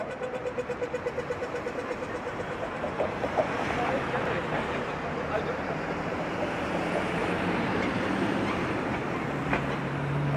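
Pedestrian crossing audio signal: a quick descending zap, then rapid steady ticking for about three and a half seconds, the signal to walk. City street noise follows, with a vehicle's low engine hum from about nine seconds in.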